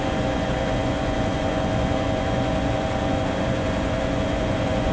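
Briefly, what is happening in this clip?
Steady engine and rotor noise of a helicopter in flight: an even rush with a few constant whining tones over it, unchanging throughout.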